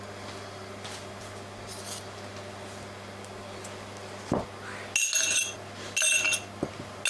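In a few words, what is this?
whisk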